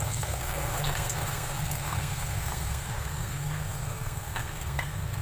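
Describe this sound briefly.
A papad deep-frying in hot oil, sizzling steadily with scattered sharp crackles.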